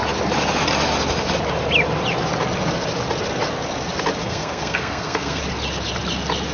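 Young ducks giving a few short, faint calls about two seconds in, over a steady low hum.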